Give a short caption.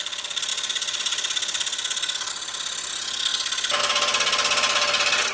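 Scroll saw running and cutting through two taped-together boards, played back sped up, a steady fast mechanical buzz.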